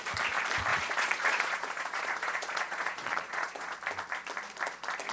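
Audience applauding, many hands clapping at once, starting suddenly and thinning out near the end.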